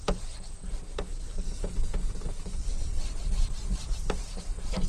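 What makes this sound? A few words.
sanding pad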